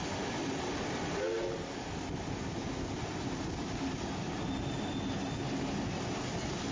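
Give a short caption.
Steam train running at speed, heard from on board: a steady rush of wheels on the rails and wind.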